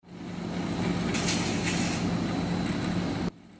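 A steady mechanical rumble with a low hum under it, rising in just after the start and cutting off suddenly near the end.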